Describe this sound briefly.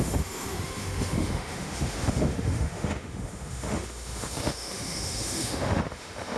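Long freight train of boxcars and container wagons passing close by: a continuous wheel rumble with short bursts of high-pitched wheel squeal.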